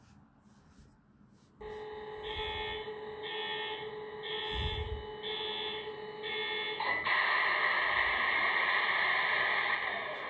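Sound decoder of an HO scale model diesel locomotive playing through its small onboard speaker. About one and a half seconds in, steady engine tones come on, and a tinny bell rings five times at about one a second. Then the engine sound rises into a loud, steady, hissing run.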